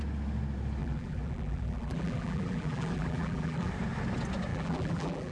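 Ford diesel truck engine running with a steady low drone. About two seconds in, the drone gives way to a rougher, noisier sound as the truck drives on, with a few knocks near the end.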